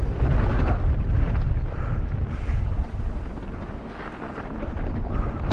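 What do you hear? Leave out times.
Mountain bike ridden down a rough trail: wind buffeting the microphone as a heavy rumble, with the tyres and bike rattling and knocking over the ground throughout.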